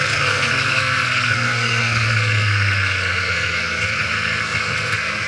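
Arctic Cat 800 triple snowmobile's three-cylinder two-stroke engine running on the trail. Its low engine note eases off and fades from about halfway through, with the sound getting a little quieter toward the end.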